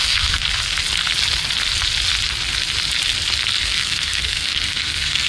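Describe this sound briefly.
Eggs with tomato and cheese frying in a thick-walled aluminium pan over a wood-burning chip stove: a steady sizzle with small pops and ticks, over a low rumble.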